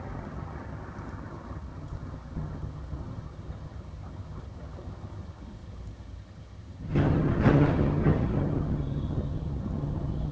W 135th St, New York, NY, USA - Harlem Thunder
Louder than usual thunder (due to a thermal inversion condition) triggers distant car alarms during a quiet morning in Central Harlem, NYC. Raining and ~52 degrees F. Tascam Portacapture X8, X-Y internal mics facing north out 2nd floor apartment window, Gutmann windscreen, Gitzo tripod. Normalized to -23 LUFS using DaVinci Resolve Fairlight.